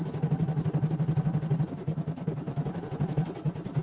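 CNY portable computerized embroidery machine stitching a design, its needle running in a rapid, even rhythm of strokes.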